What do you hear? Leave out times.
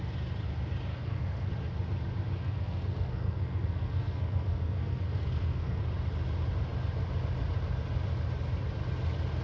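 Two CN diesel locomotives running past with a loud, steady low engine drone that slowly grows louder.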